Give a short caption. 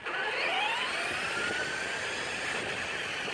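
Traxxas Rustler RC truck's electric motor and gears whining, the pitch rising and falling again and again with throttle, over a steady hiss of tyres on wet pavement, picked up close by the truck's onboard camera.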